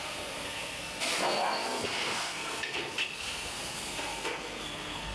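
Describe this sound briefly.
Sheet-metal forming line for chest freezer shells running.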